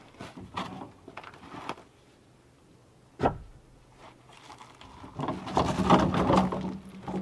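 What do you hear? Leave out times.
Split firewood being stacked by hand: scattered sharp wooden knocks as single pieces are set down, and two longer stretches of pieces clattering and scraping against one another.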